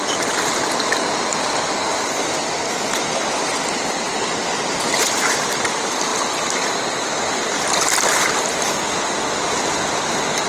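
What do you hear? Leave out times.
River water flowing steadily over the stones, with a few brief clicks scattered through it.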